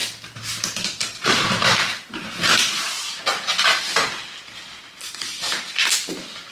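A cardboard shipping box being packed and closed by hand: tissue paper crinkling, the flaps folded down and packing tape put across them, heard as a series of irregular rustles and scrapes.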